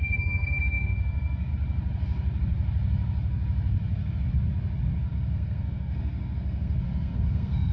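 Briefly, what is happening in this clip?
Three Union Pacific EMD SD70M diesel-electric locomotives hauling a freight train, their engines running with a low rumble that grows steadily louder as the train approaches.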